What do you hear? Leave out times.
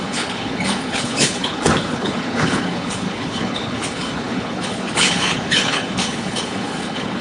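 Gymnastics bar squeaking and creaking over and over as a gymnast swings on it.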